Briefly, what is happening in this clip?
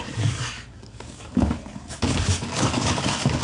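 Rustling of packaging and cardboard as items are handled and lifted out of an opened shipping box.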